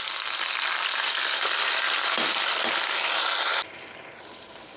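Chopped onion and tomato marinade hitting a hot pot of browned chicken drumsticks, sizzling loudly as it is scraped in, with two sharp knocks in the middle. The sizzle cuts off abruptly near the end, leaving a faint hiss.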